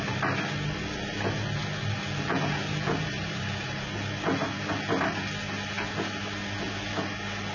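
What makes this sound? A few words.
frying pan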